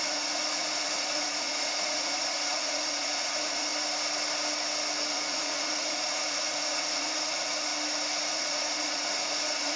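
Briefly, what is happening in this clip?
Tiptopcnc 1325 CNC router spindle running at speed while its bit carves a relief pattern into MDF board: a steady pitched hum under a continuous hiss of cutting, unchanging in level.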